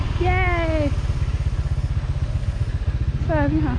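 Riding on a motorbike: a steady low rumble of wind buffeting the microphone over the running engine. A voice calls out briefly twice, about half a second in and near the end.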